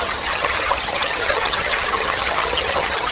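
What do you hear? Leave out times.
Calm river water flowing steadily, a continuous babble of small ripples.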